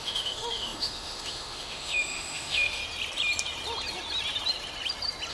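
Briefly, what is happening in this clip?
Small birds chirping and twittering: many short, overlapping calls with some quick trills, over a faint steady hiss.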